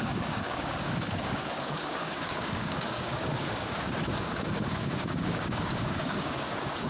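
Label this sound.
stream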